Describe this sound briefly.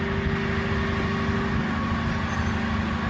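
Crane truck's engine running steadily while it lifts a load.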